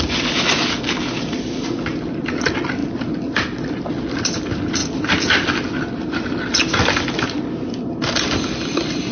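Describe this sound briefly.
Close-miked chewing of crunchy hard-shell tacos: irregular crisp crunches and bites with wet mouth sounds, some crunches sharp and loud.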